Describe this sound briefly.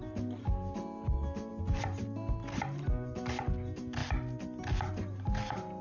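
Knife chopping on a cutting board.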